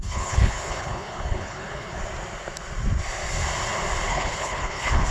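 Water poured into a new, empty cast-iron Dutch oven that has been heating over a campfire, hitting the hot iron with a loud hiss and sizzle as it flashes to steam. The hiss starts suddenly and carries on, easing a little about two and a half seconds in.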